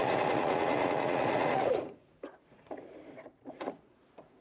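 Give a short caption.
Bernette 05 Academy sewing machine stitching through four layers of denim.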